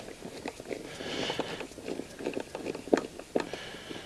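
Hand screwdriver tightening the screws of a plastic mounting plate: faint, scattered small clicks and scraping.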